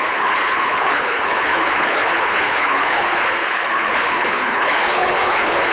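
Monster truck engine running loud and steady as the truck drives across a dirt arena floor, its noise filling an indoor arena.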